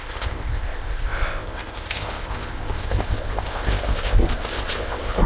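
A hooked trout thrashing and splashing at the surface of a shallow stream as it is played toward a landing net, the splashing busiest in the second half. A steady low rumble runs underneath.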